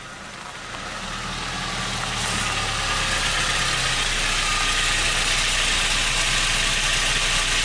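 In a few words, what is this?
engine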